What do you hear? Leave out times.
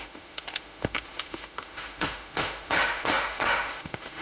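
Nails being driven into weathered pallet wood with the back of a hatchet.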